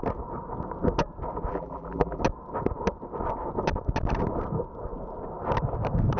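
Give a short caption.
Underwater reef sound picked up by a camera in a waterproof housing: a muffled low rumble with a steady hum, and many scattered sharp clicks.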